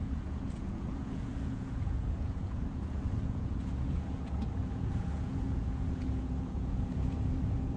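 Wind buffeting the microphone over the steady hum of a bass boat's electric bow-mounted trolling motor.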